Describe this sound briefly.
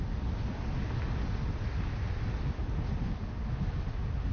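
Steady rumble of a car driving along a road, with tyre and road noise mixed with wind buffeting the camera's microphone.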